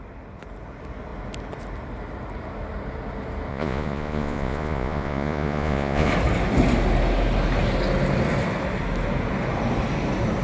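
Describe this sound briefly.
Street traffic: double-decker buses and cars driving past with their engines running.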